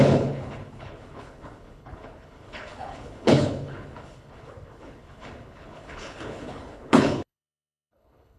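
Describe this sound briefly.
Taekwondo kicks and punches landing on padded sparring gloves and focus mitts.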